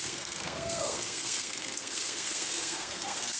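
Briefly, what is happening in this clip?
Stick (arc) welding on steel plate, a steady crackle and sizzle.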